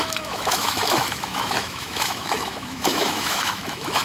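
Pond water splashing and sloshing irregularly as a large fish thrashes at the surface and men wade in and grab at it by hand. A sharper splash comes about three seconds in.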